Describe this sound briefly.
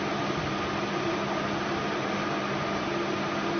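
Large-format VUTEk flatbed printer running: a steady machine drone of fans and motors with a constant low hum and a higher whine held throughout.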